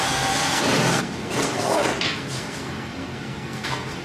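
Handheld heat gun blowing hot air onto a kydex sheath, switched off a little over a second in; then a few light knocks and rustles as the stiff kydex sheath is handled and lifted off the wooden bench.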